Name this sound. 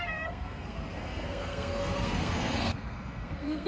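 child voice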